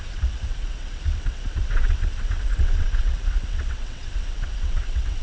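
Wind buffeting the camera microphone: a low, gusty rumble that rises and falls, with a few faint rustles.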